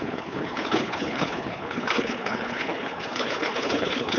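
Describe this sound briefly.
Indistinct chatter of people talking nearby over a busy, steady outdoor background noise, with some rattling running through it.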